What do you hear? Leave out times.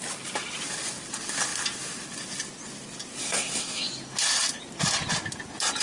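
Small pan being stirred and scraped over a wood fire while coffee beans and pepper grains roast in it for Café Touba.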